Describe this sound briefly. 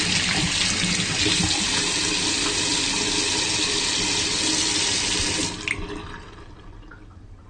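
Water from a tap running into a sink while hands are washed, a steady splashing with scattered small clicks and splashes.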